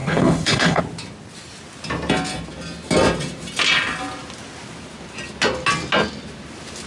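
Rusty cast-iron Singer sewing-machine treadle frames clanking and knocking against each other as they are pulled out of a pile by hand, in four groups of knocks, the first with several quick strikes.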